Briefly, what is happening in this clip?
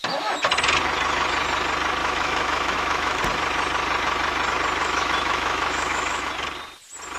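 A small electric motor whines at a steady pitch.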